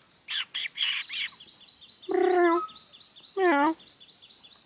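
Ring-tailed lemur giving two cat-like meow calls, the first about two seconds in and the second, bending in pitch, about a second later. Short high chirps repeat steadily underneath, with some scratchy noise near the start.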